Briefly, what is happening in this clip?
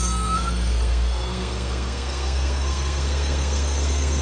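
Crane Carrier LET garbage truck's diesel engine running and revving with a high whine that rises and falls, and air brakes hissing several times as it stops and moves between trash carts.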